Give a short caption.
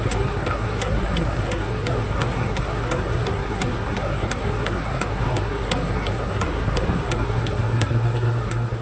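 Steady road and engine noise heard from inside a moving car, with scattered light clicks and knocks.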